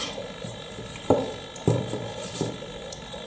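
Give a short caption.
A pointed pottery tool scraping and cutting through a soft clay slab on a cloth-covered board, with faint rubbing and handling noise.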